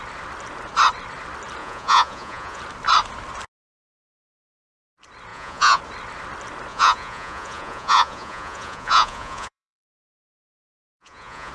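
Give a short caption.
Egyptian goose calling.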